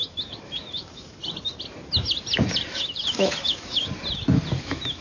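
A brooder of baby chicks peeping continuously: many short, high cheeps overlapping one after another. A few soft rustling knocks come in from about one and a half seconds in, as a hand works among the chicks in the wood-shavings bedding.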